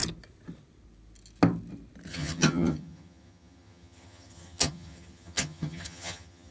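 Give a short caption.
Hands pressing, folding and stretching glossy slime mixed with foam beads and glitter: irregular sticky crackles and pops, with louder bursts of squishing a few times.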